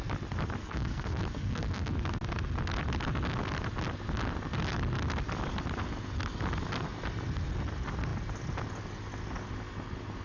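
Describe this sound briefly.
Wind buffeting the phone's microphone on a moving motorcycle, a loud steady low rumble crackling with gusts, over the noise of the motorcycle and road traffic.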